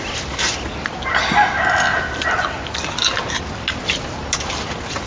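A rooster crows once, a call of a little over a second starting about a second in, followed by several sharp clicks and taps.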